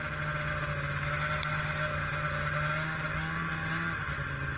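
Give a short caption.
Ski-Doo MXZ 670 snowmobile's two-stroke twin engine with an aftermarket Walker exhaust can.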